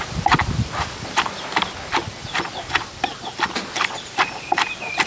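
Wooden pestle pounding green papaya salad in a wooden mortar, a steady run of knocks about three a second, while a metal spoon turns the mix.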